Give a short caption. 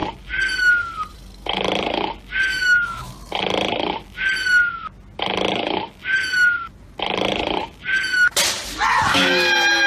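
A person snoring in an exaggerated way: a rasping snort on each in-breath.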